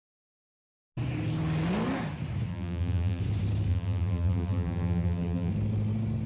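Car engine cutting in suddenly and loud about half a second in, revving up once briefly, then running steadily.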